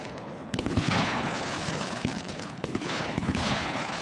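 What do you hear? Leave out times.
Consumer aerial fireworks going off in a rapid run of sharp launches and bursts, each trailing off.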